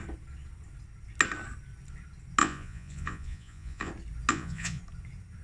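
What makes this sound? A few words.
spoon and pot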